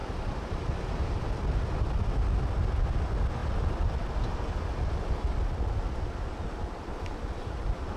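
Car driving slowly, heard as a steady, loud rumble of wind buffeting the microphone and road noise, with no clear engine note.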